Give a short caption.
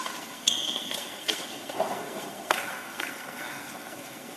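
Scattered sharp taps and knocks of badminton play on an indoor court: racket strings hitting a shuttlecock and feet on the floor, echoing in a large hall.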